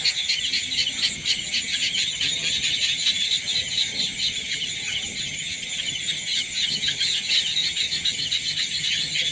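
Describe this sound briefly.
Chorus of insects.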